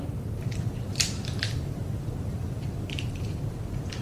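Teaspoon picking meat out of the shell joints of a cooked crab's body: a few small, sharp clicks and crackles of shell, the clearest about a second in and a short cluster near the end.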